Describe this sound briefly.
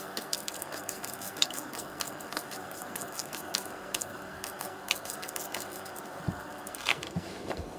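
Hands mixing sliced raw beef in marinade in a ceramic bowl, with frequent small clicks of fingernails against the bowl.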